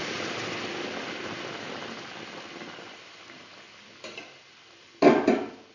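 Hot water poured onto fried masala paste in a metal kadhai, sizzling loudly and then dying away over a few seconds as the water cools the pan. A small click about four seconds in, then a short loud clatter of the steel spatula against the pan about five seconds in.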